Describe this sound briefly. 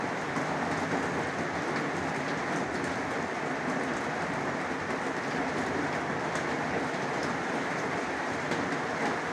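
Heavy rain falling steadily: an even hiss of rain with scattered sharp drop ticks.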